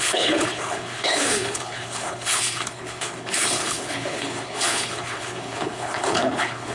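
Trigger spray bottle set to a fine mist, spritzing water onto a crumpled paper sheet in a series of short hissing sprays, about one a second.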